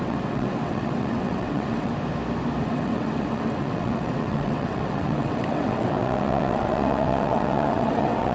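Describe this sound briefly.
Steady background hiss with a constant high-pitched whine.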